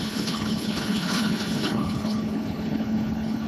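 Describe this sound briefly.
John Deere 333G compact track loader's diesel engine running steadily at working speed, driving an MH60C mulching head.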